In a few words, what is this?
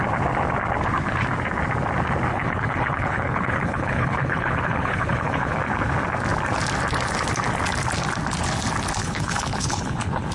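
burning plastic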